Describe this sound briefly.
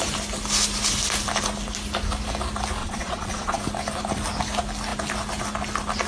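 Wombat joey chewing grass.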